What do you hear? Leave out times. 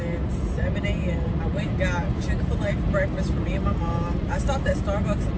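Steady road and engine rumble inside a moving car's cabin at highway speed, under a woman talking.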